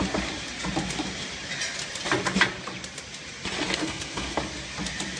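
Plastic cup counting and packing machine running: a steady low hum with clusters of sharp clicks and clattering every second or two as stacks of clear plastic cups are moved along the channels.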